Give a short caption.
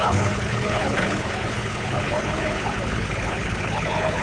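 Off-road jeep engines running steadily in the mud, with people's voices calling out over them.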